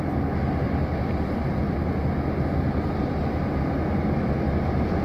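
Large cargo ship's engine and propulsion running as a steady low rumble while it manoeuvres to berth.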